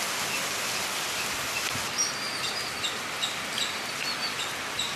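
Small birds chirping faintly, about three short high chirps a second, starting about two seconds in over a steady background hiss, with a single click just before the chirps begin.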